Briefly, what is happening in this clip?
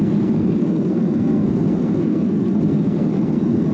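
Boeing 737-800 cabin noise at takeoff thrust: the CFM56-7B turbofans and airflow make a loud, steady rumble as the jet finishes its takeoff roll, lifts off and climbs.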